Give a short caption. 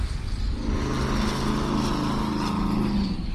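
Twin-turbo Dodge Demon's V8 revving hard on a launch with a rising turbo whistle, its revs surging up and down as the tyres spin on the slick unprepped track.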